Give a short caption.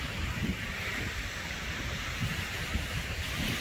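Surf washing and breaking over rocks along a rocky shore, a steady rushing that swells and eases, with wind buffeting the microphone.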